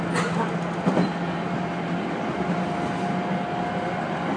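A 211 series electric train running along the track, heard from inside the driver's cab: a steady running noise with a low hum. Two sharp clicks come within the first second and a half, typical of wheels over rail joints. A faint steady whine joins about halfway in.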